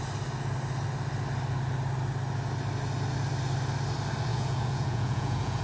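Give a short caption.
A freight train's locomotives approaching: a steady low engine drone that grows gradually louder.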